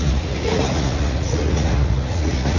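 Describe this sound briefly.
Double-stack container well cars of a freight train rolling past with a steady rumble of steel wheels on rail.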